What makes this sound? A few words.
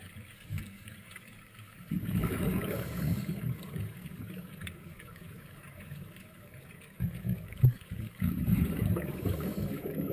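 water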